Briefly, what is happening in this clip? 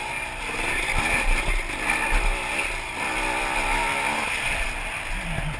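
Yamaha IT200 two-stroke single-cylinder enduro bike being ridden on a trail, its engine pitch rising and falling again and again as the throttle opens and closes.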